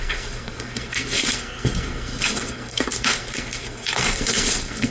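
Cardboard trading-card boxes being lifted off a stack and handled: intermittent crinkling and rustling with several light knocks and scrapes.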